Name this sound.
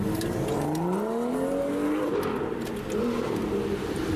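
car exhaust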